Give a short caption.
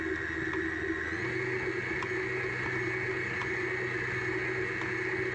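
Electric stand mixer running steadily, its flat beater turning through stiff cookie dough as the last of the flour is worked in, with a constant motor hum and whine.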